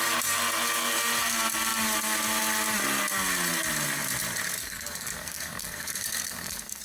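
Mixer grinder motor running with a steady whine and light rattling clicks from the jar. About three seconds in, it is switched off and winds down, its pitch falling as it slows.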